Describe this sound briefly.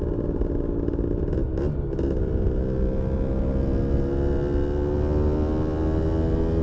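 Honda Nova Dash 125 single-cylinder two-stroke engine through a DBS expansion-chamber exhaust, under way on the road.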